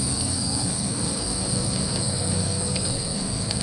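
Steady high-pitched chorus of insects, with a sharp click at the very start and a few faint small clicks from handling the camera mount and bolt.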